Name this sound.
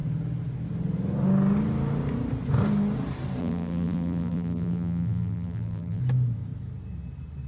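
car engine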